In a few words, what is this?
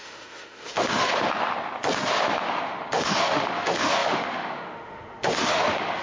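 rifle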